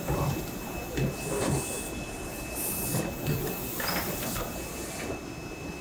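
Flatbed screen-printing press at work: a series of clunks and knocks as the screen frame and squeegee move, with a short hiss about one and a half to two and a half seconds in, over steady machine noise with a faint high whine.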